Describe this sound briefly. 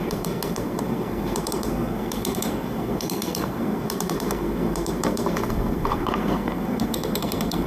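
Thunderobot ML701 wireless mouse buttons, fitted with KO micro switches, being pressed and clicking.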